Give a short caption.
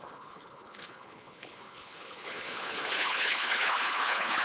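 Five BAE Hawk T1 jets flying past in close formation.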